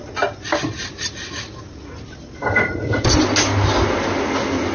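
A hand rubbing flour and ghee together in a plastic bowl by hand, with metal bangles on the wrist clinking in a few light clicks and rustles over the first second and a half. After that a steady low hiss.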